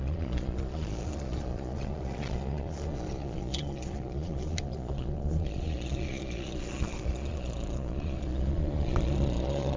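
Steady low rumble aboard a small boat at sea, with scattered faint clicks.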